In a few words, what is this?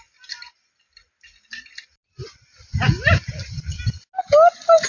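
dog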